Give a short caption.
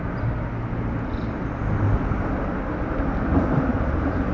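Steady low outdoor rumble.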